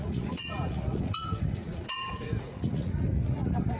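A metal bell like a cowbell struck about three times at an even slow beat, each hit ringing briefly, over street and crowd noise.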